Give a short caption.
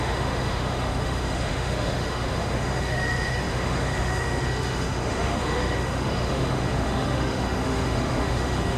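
New York City Subway R62A train moving slowly through a rail yard with vintage cars coupled in: a steady low rumble of wheels on track, with faint high squealing tones.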